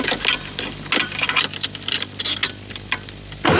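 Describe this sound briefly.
Car being started with the choke out: a thump.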